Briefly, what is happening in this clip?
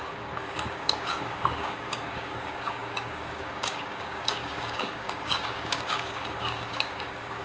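Close-up eating of spicy Doritos tortilla chips: irregular sharp crunches as chips are bitten and chewed, over a faint steady hum.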